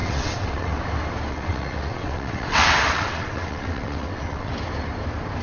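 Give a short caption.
Double-stack container freight train rolling past: a steady low rumble of wheels on rail.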